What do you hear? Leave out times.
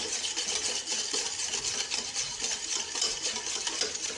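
Wire whisk beating a thin milk mixture in a metal saucepan: a steady swishing.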